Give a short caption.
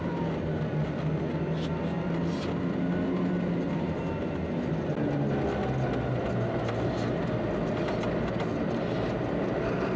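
M35 deuce-and-a-half military truck engine running steadily while the truck is driven.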